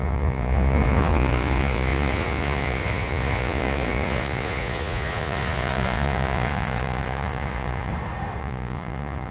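High-speed electric passenger train passing at speed: a dense rush of wheel and air noise that swells about one and a half seconds in, with a steady high whine running through it, then slowly fades as the train draws away.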